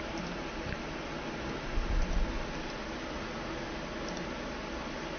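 Three faint computer mouse clicks about two seconds apart, each a quick press and release, with a soft low thud about one and a half seconds in.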